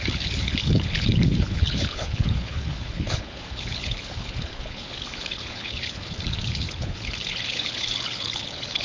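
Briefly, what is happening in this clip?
Water trickling and splashing from an open garden hose onto concrete, with puppies nosing and lapping at the stream.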